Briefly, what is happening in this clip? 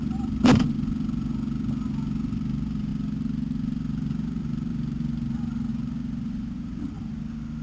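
Vehicle engine and road noise heard from inside the cab, a steady low rumble.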